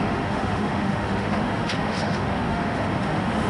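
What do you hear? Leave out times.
Steady running noise of an E5 series Shinkansen at speed, heard from inside the passenger cabin.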